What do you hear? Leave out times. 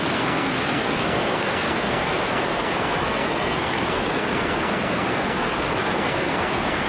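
Steady rush of slipstream wind on an onboard camera microphone of a Formula One class racing plane, with its engine's low drone underneath.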